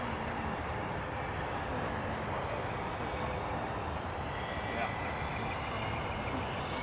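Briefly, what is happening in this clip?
Radio-controlled model PCA-2 autogyro in flight: a steady drone from its motor and spinning rotor over a noisy hiss.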